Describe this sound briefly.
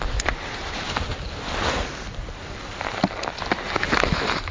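Wind buffeting the microphone, a steady rumbling hiss.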